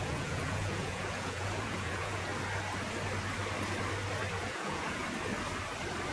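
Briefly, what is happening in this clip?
Steady rushing of a stream.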